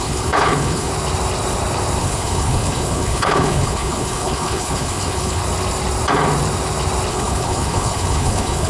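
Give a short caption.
Steady hiss of water spraying under pressure from a Hüdig Iromat II TD hose-reel irrigation system, with a faint steady hum.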